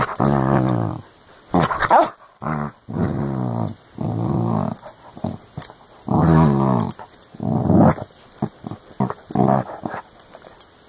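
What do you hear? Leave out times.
A dog play-growling in repeated bursts while mouthing and tugging at a person's hand.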